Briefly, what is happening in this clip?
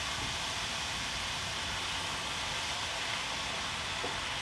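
Vegetables sizzling in a cast-iron skillet, with scattered clicks of a spatula stirring against the pan.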